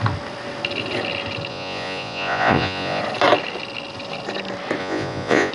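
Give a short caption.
Handling noise from a Lightning-to-SD card reader, its Lightning plug and an SD card on a wooden table and against an iPad: scattered sharp plastic clicks and knocks.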